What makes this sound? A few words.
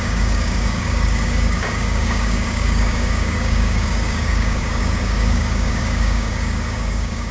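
locomotive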